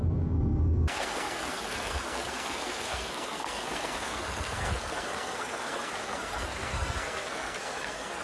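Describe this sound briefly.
Steady low road-and-engine rumble inside a moving car.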